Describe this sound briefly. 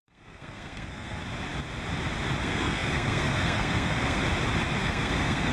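Steady rushing roar of the Victoria Falls waterfall, heavy in the low end, mixed with wind on the microphone.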